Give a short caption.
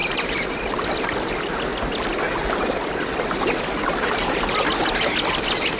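Baby crocodiles chirping many times over in short, high calls, over a steady wash of water.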